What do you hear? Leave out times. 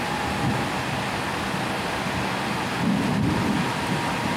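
Thunder rumbling over a steady hiss of heavy rain.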